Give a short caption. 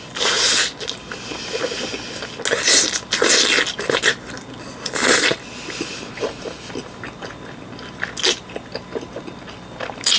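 Close-miked biting and chewing of pizza crust.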